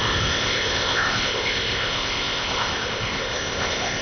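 Steam hissing steadily from the standing steam locomotive Tornado, a Peppercorn A1 Pacific.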